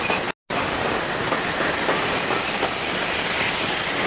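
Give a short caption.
Steam-hauled passenger train drawing up and passing close by.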